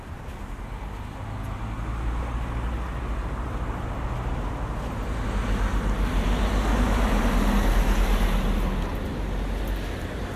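A motor vehicle driving past on the street: a low engine hum and tyre noise build over several seconds, are loudest about seven seconds in, then fade.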